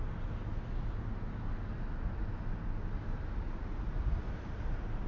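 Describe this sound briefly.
Steady road noise of a car driving on a snowy road, with tyre hiss and a low engine drone, heard from inside the car.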